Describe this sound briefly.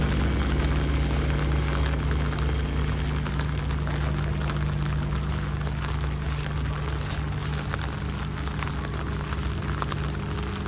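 Heavy rain falling and pattering on hard surfaces, a steady crackling hiss, over a constant low mechanical hum.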